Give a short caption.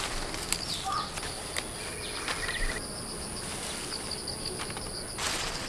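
Bean vines and long grass rustling and snapping in short bursts as green beans are picked by hand, over a steady high insect buzz. A few short bird calls come in.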